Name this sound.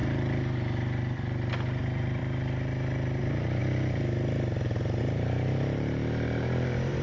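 motorcycle engine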